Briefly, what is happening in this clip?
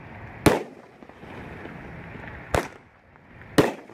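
A 500 g, 12-shot aerial firework cake firing in sequence.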